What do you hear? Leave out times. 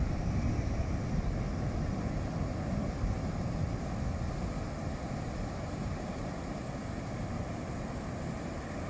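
Heavy ocean surf breaking and washing up the beach, with wind on the microphone.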